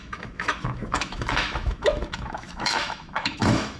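Small metal clicks and taps as nuts and washers are handled and threaded by hand onto the bolts of a steel motorcycle luggage rack bracket, with a louder knock about three and a half seconds in.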